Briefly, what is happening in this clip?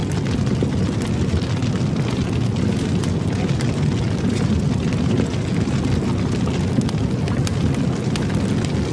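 Large wooden bonfire burning: a steady low rushing of flames with frequent small crackles and pops throughout.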